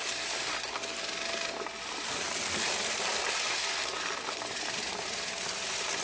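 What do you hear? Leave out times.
Shark vacuum running over carpet: a steady, loud rush of air from the motor, with frequent ticks and rattles of confetti and grit being sucked up through the nozzle.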